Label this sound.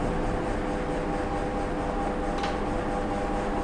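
background noise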